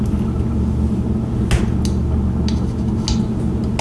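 Small plastic gears clicking and tapping as they are fitted onto the shafts of an electric salt and pepper grinder's gearbox: about five sharp, scattered clicks, the loudest a little after three seconds.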